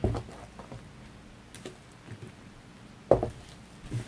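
Two soft knocks about three seconds apart, with faint ticks between, as a paint-covered vinyl record is handled and settled flat on its support cups.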